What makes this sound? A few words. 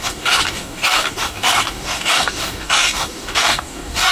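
knife scraping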